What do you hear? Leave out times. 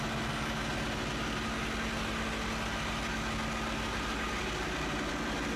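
Ferrari Vega compact tractor's diesel engine idling steadily, with an even, unchanging hum.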